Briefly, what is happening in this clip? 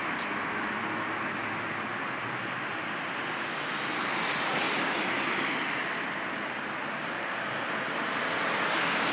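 Road traffic noise.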